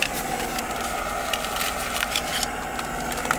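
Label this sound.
water pump, camp stove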